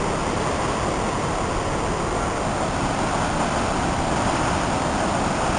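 Floodwater pouring through the open spillway gates of Gavins Point Dam on the Missouri River: a loud, steady rush of churning white water. All 14 floodgates are open, releasing a record flow of about 160,000 cubic feet per second.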